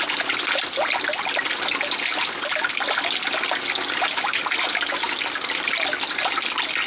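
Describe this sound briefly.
Water trickling and splashing steadily into a garden fish pond, dense with small droplet splashes.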